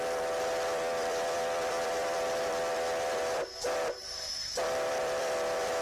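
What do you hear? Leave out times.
A multi-note chime steam whistle on a steam traction engine blowing a chord, with steam hissing throughout.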